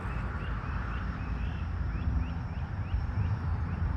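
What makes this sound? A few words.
road traffic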